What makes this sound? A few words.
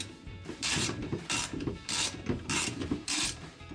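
ratchet wrench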